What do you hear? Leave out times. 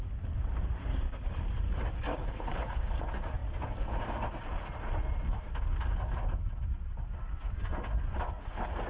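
Dump truck tipping its bed: rock and soil slide and tumble out over the tailgate with a dense, rough crunching and clattering. Under it runs a steady low rumble of the truck's engine.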